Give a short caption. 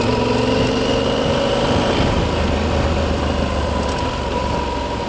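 Yamaha Super Ténéré parallel-twin motorcycle engine running under way, its pitch rising again and again as it accelerates through the gears.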